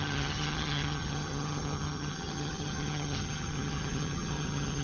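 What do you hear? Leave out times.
Wanhao Duplicator 8 resin 3D printer running a print.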